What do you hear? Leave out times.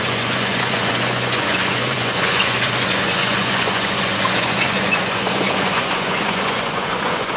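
Off-road vehicle driving slowly along a dirt trail, heard from inside the cab.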